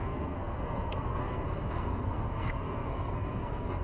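Wind buffeting the camera microphone: a steady low rumble, with a few faint clicks over it.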